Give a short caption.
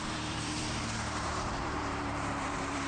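Twin-engine turboprop airliner on approach, its engines and propellers making a steady drone.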